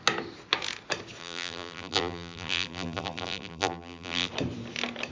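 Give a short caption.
Ratchet wrench clicking and metal clinking as the nuts holding the rocker arm assembly are backed off an International 484's D-179 diesel cylinder head.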